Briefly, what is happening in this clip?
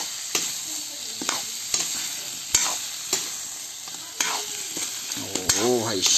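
Chicken pieces sizzling as they fry in oil and spice paste in a steel kadai, while a ladle stirs and scrapes the pan in repeated strokes.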